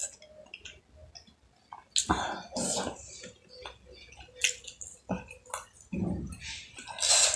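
A person chewing food close to the microphone, in irregular bursts of wet mouth sounds with short quiet gaps between them.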